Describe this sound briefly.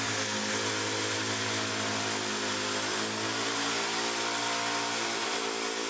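Supermoto motorcycle doing a burnout: the engine is held at high revs while the rear tyre spins against the floor. The sound stays loud and steady.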